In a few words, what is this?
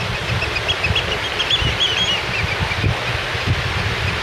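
bird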